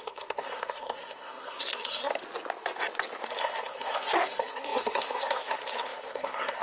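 Newfoundland puppies eating from a food bowl: scattered small clicks and crunches, with one louder knock about halfway through.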